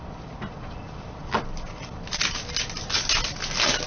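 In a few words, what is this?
card pack wrapper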